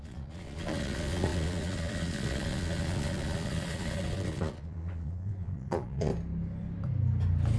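Industrial flatbed sewing machine running a steady burst of stitching through cotton fabric, starting about half a second in and stopping just before the middle. A few sharp clicks follow.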